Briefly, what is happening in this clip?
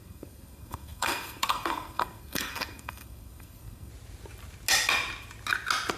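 Small clicks, taps and scrapes of a plastic makeup highlighter compact being handled, with a metal tool scraping the pressed powder out of its pan.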